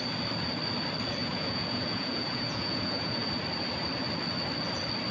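Steady rush of a flowing river, with a continuous high-pitched whine over it.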